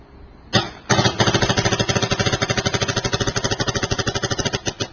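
Planet Eclipse Ego 09 paintball marker firing: a single shot, then a rapid, even string of shots for nearly four seconds, then a few last single shots.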